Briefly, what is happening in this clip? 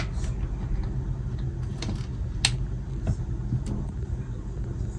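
Steady low hum of room noise, with a few light clicks and taps as a plastic spray bottle is handled on a shelf.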